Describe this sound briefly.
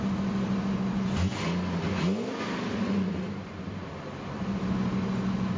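Ford Excursion's 6.8-litre Triton V10.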